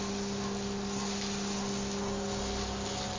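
Chopped onions sizzling as they fry in a little oil in a nonstick pan, stirred with a metal spoon, with a steady low hum underneath that fades near the end.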